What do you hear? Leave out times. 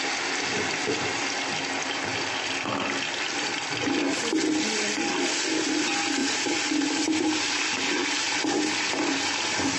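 Ginger-garlic paste sizzling in hot oil in a steel pot, a loud, steady hiss.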